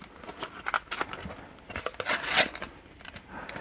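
Shopkins blind-box packaging being torn and crinkled open by hand: faint, scattered rustles and small clicks, with the loudest tearing a little past halfway.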